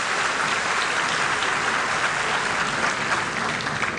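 A large seated audience applauding steadily.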